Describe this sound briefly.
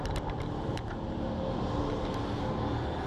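Riding noise from a bicycle rolling along an asphalt street: a steady rush of wind on the handlebar-mounted camera's microphone with tyre hum underneath, continuous with only small shifts in level.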